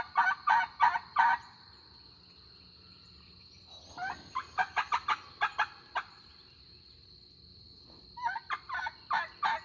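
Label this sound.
turkey call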